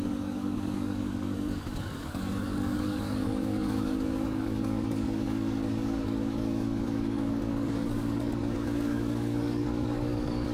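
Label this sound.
scooter engine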